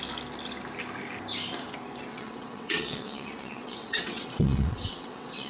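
Water pouring into a stainless-steel pan of curry masala, then a steel ladle stirring the curry and clinking against the pan about four times.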